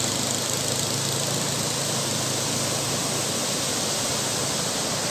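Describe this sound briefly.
Lahar, a volcanic mudflow of water, ash and rock, rushing down a river channel: a steady rushing noise.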